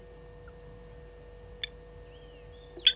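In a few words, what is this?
lapwing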